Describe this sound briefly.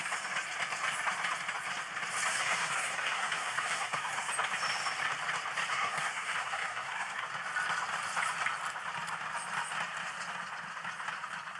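Steam locomotive hauling a passenger train past, its exhaust and running gear loud and steady.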